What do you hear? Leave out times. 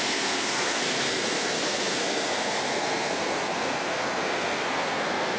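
A small waterfall cascading over rock ledges: steady, even rushing of falling and churning water.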